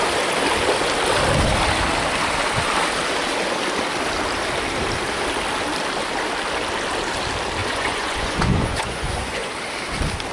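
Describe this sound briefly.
Wind buffeting a handheld phone microphone.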